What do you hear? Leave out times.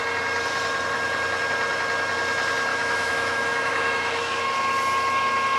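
Metal lathe taking a cut with a carbide insert on the bandsaw-cut face of heavy-wall steel tubing.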